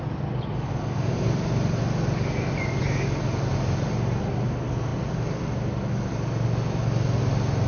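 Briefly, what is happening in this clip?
Steady background din of city traffic: a low rumble with a hiss over it.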